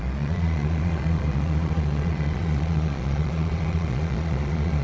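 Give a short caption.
Inside a moving Karsan Avancity S Plus articulated city bus.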